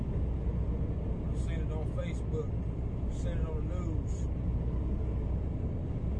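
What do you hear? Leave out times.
Semi truck's diesel engine and road noise droning steadily inside the cab at highway speed, broken by a few short stretches of a voice.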